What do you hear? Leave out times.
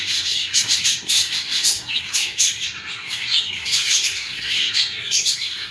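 Aviary cockatiels chirping and squawking, many short calls overlapping without a break.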